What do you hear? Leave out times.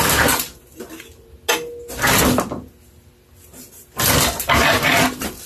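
Sheet-metal computer tower case being handled and shifted.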